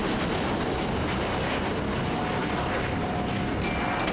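Jet airliner engine noise, a loud, steady rush, with wind on the microphone. A short burst of high clicking with a thin ringing tone comes near the end.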